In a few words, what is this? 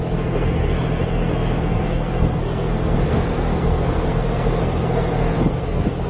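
diesel locomotive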